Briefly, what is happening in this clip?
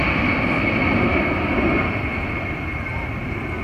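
B-52H Stratofortress's eight turbofan engines on a low pass overhead: a loud jet rumble with a high whine that slowly falls in pitch.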